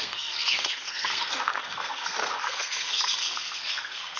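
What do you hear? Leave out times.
Water splashing and live catfish thrashing as a net full of fish is emptied into a plastic tub of water: a dense, irregular crackle of splashes and slaps.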